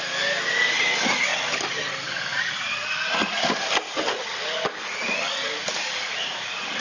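Electric motors of radio-controlled trucks whining, their pitch rising and falling as the trucks speed up and slow down, with a few sharp knocks near the middle.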